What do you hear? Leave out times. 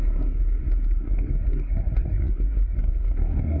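Polaris RZR side-by-side's engine running under way, heard from a camera mounted on the vehicle, with a heavy low rumble.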